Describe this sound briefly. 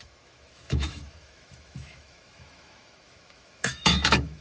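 Cleaver chopping meat on a wooden cutting board laid on a truck's metal tailgate.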